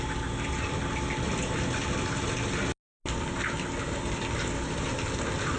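Lego passenger trains running on plastic track: a steady motor whir with scattered light clicks of the wheels over the track. The sound drops out for a moment about two and a half seconds in.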